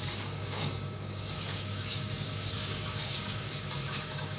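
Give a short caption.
Kitchen tap running into a vessel at the sink as soaked rice is rinsed.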